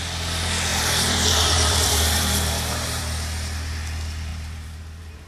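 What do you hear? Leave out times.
A motor vehicle passing on a road.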